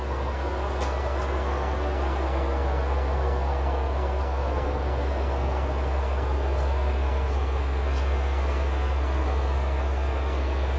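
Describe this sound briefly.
Ihara Railway IRT355 single-car diesel railcar's engine idling, a steady low hum.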